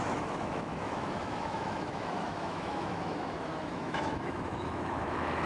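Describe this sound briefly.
STIB T2000 low-floor tram passing close by and rolling away along street track: a steady rumbling running noise from its wheels and running gear.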